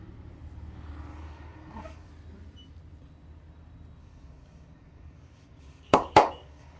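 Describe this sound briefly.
Three sharp cracks from a skin-cracking back massage as the barber's hands grip and pull the skin and muscle of a bare back.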